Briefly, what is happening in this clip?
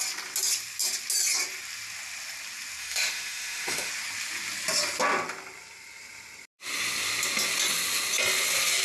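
Green jackfruit and potato chunks sizzling in oil in a wok, with a metal spatula scraping and knocking against the pan over and over as they are stirred.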